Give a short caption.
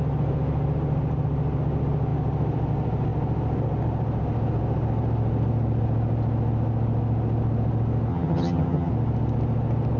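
V8 pickup truck with an aftermarket true-dual exhaust cruising at highway speed, about 1700 rpm, heard from inside the cab: a steady low exhaust drone.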